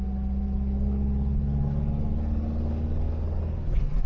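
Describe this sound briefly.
The air-cooled flat-four engine of a 1973 VW Devon camper van (VW T2) running under way, with road rumble. Its note climbs slowly as the van gathers speed.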